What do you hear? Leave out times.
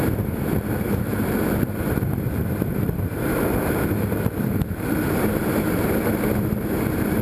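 Electric motor and propeller of a GWS Slow Stick RC airplane droning steadily in flight, recorded by the camera on board, with the rush of air over the plane.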